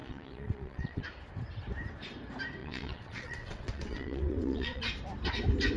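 Domestic pigeons cooing, the low rolling coos starting about two-thirds of the way in, over brief high chirps and clicks from the birds throughout.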